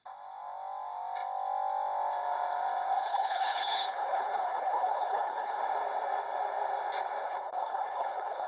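Class 91 electric locomotive sounds played through a model's DCC sound decoder: the main transformer energising as the pantograph rises, a hum that cuts in suddenly and swells over a couple of seconds into a steady drone. A short hiss about three seconds in.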